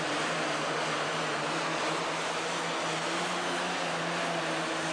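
Pro stock pulling tractor's diesel engine running hard under load as it pulls the sled, a loud, steady engine sound at an even pitch.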